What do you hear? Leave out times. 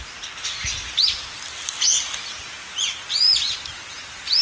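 Small songbirds chirping busily.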